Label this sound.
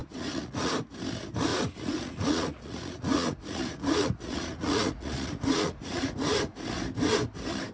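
hand saw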